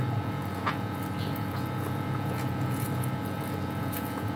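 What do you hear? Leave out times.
Eating sounds: fingers pulling apart fried fish and chewing, heard as a few small clicks and smacks over a steady low hum.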